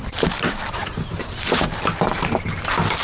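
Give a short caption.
Cleaver chopping green onions on a round wooden chopping board: a run of irregular knocks as the blade cuts through the stalks into the wood.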